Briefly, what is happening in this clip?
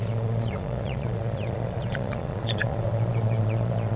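Young chickens calling with many short, high, falling chirps, over a steady low hum.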